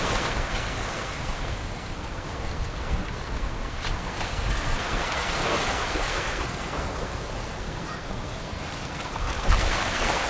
池西碼頭, Xiyu Township - Small fishing port pier
Small fishing port pier, Sound of the waves
Zoom H6+Rode NT4
Penghu County, Xiyu Township, 22 October